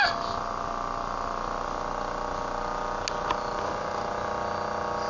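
A baby's loud, high-pitched squeal that cuts off just after the start, followed by a steady mechanical hum with one sharp click a little past the middle.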